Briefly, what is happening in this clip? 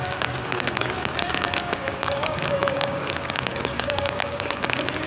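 Rain falling, with irregular sharp raindrop ticks close to the microphone over an even patter and a faint held tone underneath.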